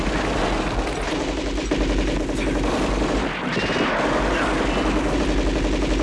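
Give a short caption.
Movie shoot-out soundtrack: almost continuous gunfire, with machine-gun bursts and booms layered over steady low sound.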